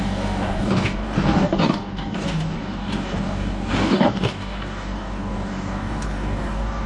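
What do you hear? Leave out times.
Mini digger's diesel engine running steadily close by.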